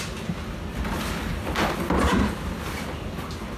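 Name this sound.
cellophane wrap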